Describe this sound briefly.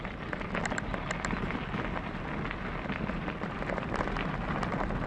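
Bicycle tyres rolling over a gravel and dirt trail: a steady crunching hiss dense with small clicks and rattles from the bike.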